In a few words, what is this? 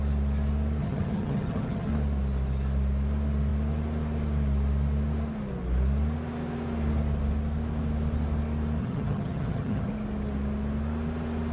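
dozer engine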